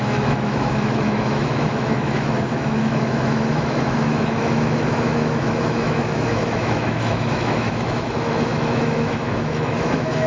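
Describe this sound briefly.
Small steam train running, heard from a wagon behind the locomotive.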